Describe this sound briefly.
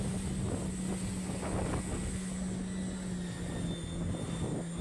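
Jet ski engine running under way, a steady drone, over the rush of water spray against the hull.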